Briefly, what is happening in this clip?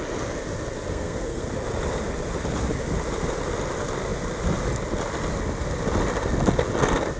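Longboard wheels rolling over asphalt with a steady rumble, mixed with wind buffeting the microphone.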